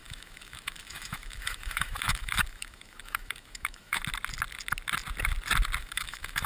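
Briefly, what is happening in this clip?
Skis scraping and hissing over snow on a steep descent, heard from a helmet-mounted GoPro, with many sharp, irregular crackles and knocks.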